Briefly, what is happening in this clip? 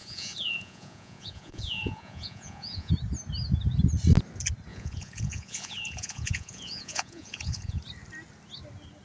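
Small birds chirping again and again in short, quick calls.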